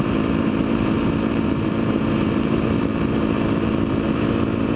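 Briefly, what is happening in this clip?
Yamaha WR450F dirt bike's single-cylinder four-stroke engine running at a steady cruising speed on the highway, holding an even pitch throughout, with wind and road rush on the helmet microphone.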